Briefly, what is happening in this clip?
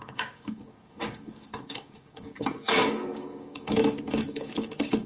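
Metal clicks and rattles as a wrench loosens the large nut and the M-Model spray gun is unscrewed from its aluminium paint-cup assembly.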